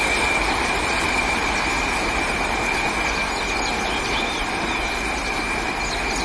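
Distant rumble of a train running on the rails, slowly fading, with a faint steady high whine.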